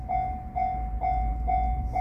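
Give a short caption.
Japanese railroad crossing alarm ringing its repeated 'kan-kan' tone at a steady, even pace while the barriers are down, warning of an approaching train.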